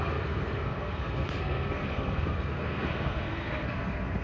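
Steady low mechanical rumble, like engines running, with a single sharp click about one and a half seconds in.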